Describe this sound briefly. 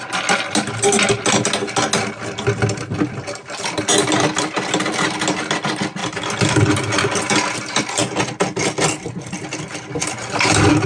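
Steel chain links clinking and rattling against black iron pipe fittings as the chains are handled and hooked onto the pipe frame, a dense clatter of small metal clicks.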